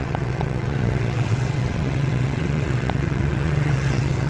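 Motorcycle engine running steadily while riding, with a low hum and road and wind noise.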